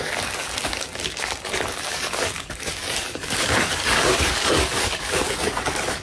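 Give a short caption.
Plastic Amazon mailer bag crinkling and tearing as it is pulled open by hand.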